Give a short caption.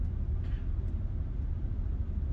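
Steady low rumble of a city bus's engine and tyres, heard from inside the moving bus.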